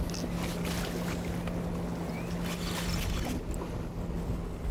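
Wind buffeting the microphone aboard a small boat on choppy water, over a steady low hum.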